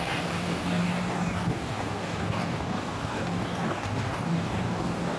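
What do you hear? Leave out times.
Water rushing and splashing along the hull of a motorboat under way, with a steady engine hum beneath and wind on the microphone.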